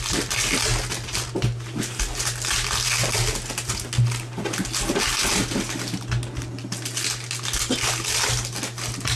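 Foil trading-card pack wrappers crinkling and rustling in irregular bursts as hands handle and open them, over a steady low hum.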